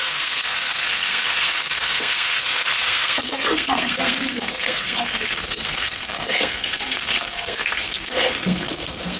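Coconut strips and eggplant slices sizzling in hot oil in an aluminium kadai. The sizzle starts suddenly as the strips are dropped in and is loudest at that moment. A metal spatula stirs and scrapes the pan, and small sharp crackles run through the frying.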